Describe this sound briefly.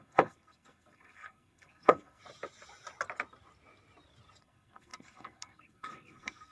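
Bamboo footbridge creaking and knocking under footsteps.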